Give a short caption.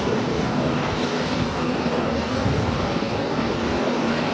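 Helicopter rotor and engine noise overhead, steady and continuous, as the helicopter hovers and lifts a heavy sling load on a long line.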